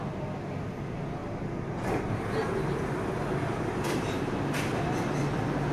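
Foshan Metro Line 3 train car with its passenger doors sliding open, heard from inside over a steady equipment hum. There are three sharp clunks, about 1.5, 3.5 and 4.5 seconds in.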